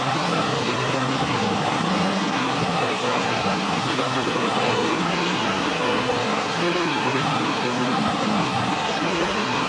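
Small petrol engine of a portable hydraulic power unit for rescue tools running steadily at a constant speed, with faint voices.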